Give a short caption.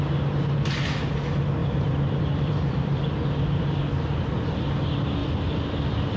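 Continuous peeping of a large flock of young pullets in a caged poultry house, over a steady mechanical hum.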